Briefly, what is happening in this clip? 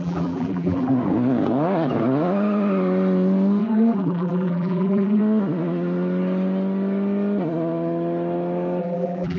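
VW Polo GTI R5 rally cars' turbocharged 1.6-litre four-cylinder engines accelerating hard. The pitch climbs and drops back at each quick upshift, across several separate passes.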